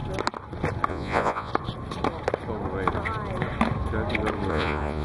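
Paddleball rally: a rubber ball struck by paddles and rebounding off a concrete wall and court, giving a run of sharp, irregular smacks, with voices talking in the background.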